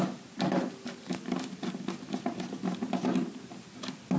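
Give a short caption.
Irregular light clicks and knocks as a screwdriver turns the terminal screws joining a thermal overload relay to a plastic contactor, with the units shifting in the hand.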